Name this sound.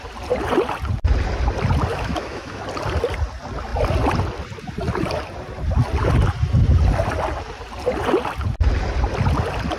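wading footsteps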